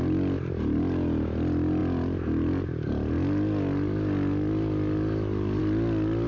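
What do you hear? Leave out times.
Pit bike engine revving hard and easing off over and over as it is ridden along a rough dirt trail, its pitch rising and falling with the throttle.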